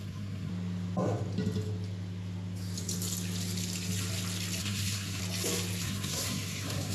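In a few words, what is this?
water tap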